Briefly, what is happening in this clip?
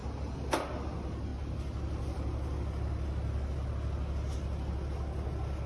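Newly installed Goodman split-system AC condenser running with a steady low hum, with a few sharp clicks from handling on the unit's top panel.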